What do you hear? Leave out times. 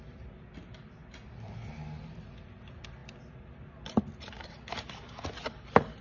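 Gel polish bottles and plastic nail swatch tips handled on a tabletop: scattered sharp clicks and taps.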